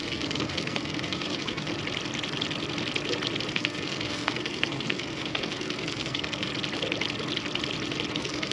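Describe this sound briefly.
River water lapping and splashing against the boat's hull: a steady wash with many small splashes, and a faint low hum underneath.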